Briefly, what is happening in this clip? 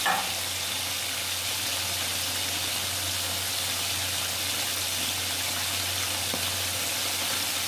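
Battered chicken pieces deep-frying in a wok of hot oil: a steady sizzling hiss of the bubbling oil.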